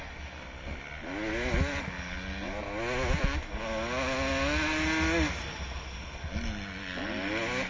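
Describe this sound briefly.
Dirt bike engine revving hard at race pace.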